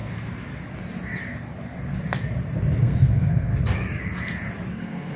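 A crow cawing a few times, over a low rumble that swells in the middle.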